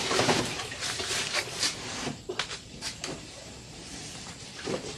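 Rustling, scuffing and light knocks against wooden boards as a large reticulated python is handled and shifted inside a wooden enclosure. The noise is loudest in the first second.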